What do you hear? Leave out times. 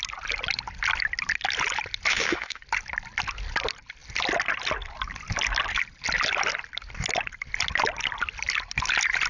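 Water splashing and sloshing right against a swimming Labrador retriever's body-mounted camera, in quick irregular surges as the dog paddles.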